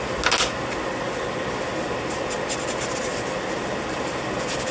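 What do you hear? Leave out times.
Charcoal scratching on paper in quick drawing strokes, in two short flurries.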